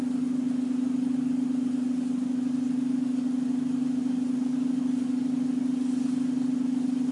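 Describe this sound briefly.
Volvo-chassis Wright Eclipse Urban bus's engine cooling fan running with a loud, steady drone, heard from inside the rear of the bus over the engine and road noise.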